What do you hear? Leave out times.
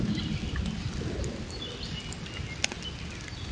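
Woodland sound picked up by a trail camera's microphone.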